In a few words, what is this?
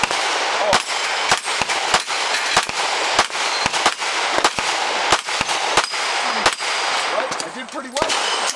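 pistol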